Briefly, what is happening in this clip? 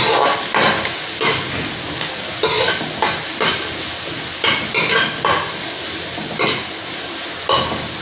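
A metal spoon stirring and scraping around a nonstick wok.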